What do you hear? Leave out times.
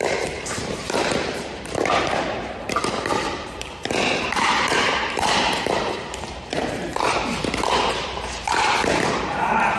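Pickleball rally.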